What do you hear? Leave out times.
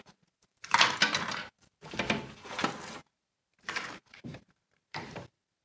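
Hand-cranked rotary drum grater grinding walnuts and dried dates, the nuts crunching and rasping against the steel cutting drum. It comes in short bursts of cranking with pauses.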